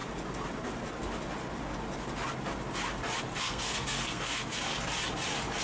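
Paintbrush scrubbing acrylic paint onto a canvas in quick back-and-forth strokes, starting about two seconds in, at about five strokes a second.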